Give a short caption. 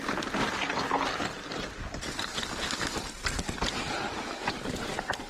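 Commencal Meta Trail 29 mountain bike descending a rocky trail. Tyres roll over rocks with frequent sharp knocks and rattles from the bike, and wind rushes on the microphone.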